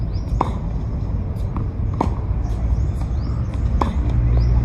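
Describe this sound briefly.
Tennis ball being hit back and forth on a hard court.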